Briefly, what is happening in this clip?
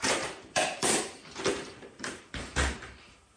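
VCR loading and starting to play a VHS tape: a series of mechanical clicks and clunks.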